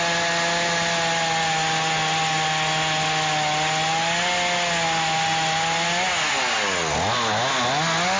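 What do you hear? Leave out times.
Two-stroke NAC chainsaw running at full throttle while cutting through logs.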